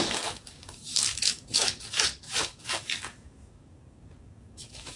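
Plastic packaging of a paint-by-numbers kit crinkling as it is handled, in a string of short rustles over about three seconds, with a few fainter ones near the end.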